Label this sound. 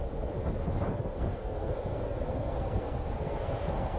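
longboard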